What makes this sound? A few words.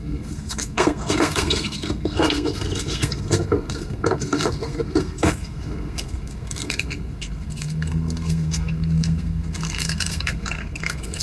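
paper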